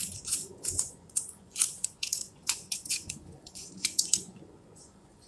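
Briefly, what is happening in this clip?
Red onion being peeled and trimmed with a knife.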